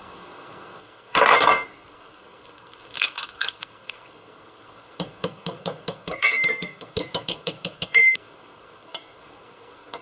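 A metal fork beating egg in a ceramic bowl, its tines clinking against the bowl with a ringing tone, about six strokes a second for some three seconds, then two single clinks. A sharp knock comes about a second in, with a few lighter clicks after it.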